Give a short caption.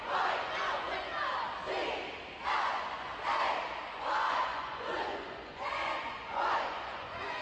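Cheerleading squad shouting a cheer in unison.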